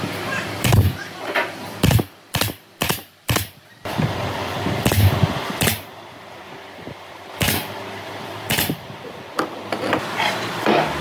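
Pneumatic brad nailer firing brads into the corner joints of a solid-wood box: a string of sharp, separate shots, about ten in all, at irregular gaps of half a second to two seconds.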